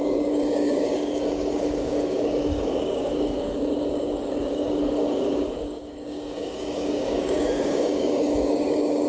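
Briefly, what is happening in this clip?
RC model Liebherr 970 excavator running.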